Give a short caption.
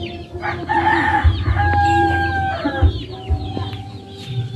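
Chickens.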